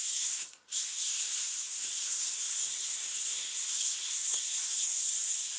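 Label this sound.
steam cleaner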